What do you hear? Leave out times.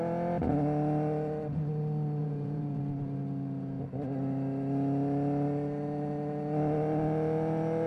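2023 Kawasaki Ninja ZX-4RR's inline-four engine through an SC Project exhaust, revs climbing and falling as the bike rides through the gears.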